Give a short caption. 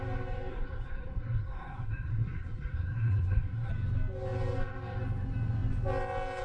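BNSF freight locomotives sound their multi-note air horn in several blasts.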